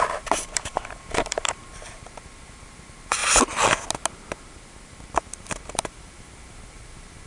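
Hands handling a small plastic GPS unit: scattered clicks, taps and rustles as it is turned over, with a longer rustle about three seconds in and a few more clicks a couple of seconds later.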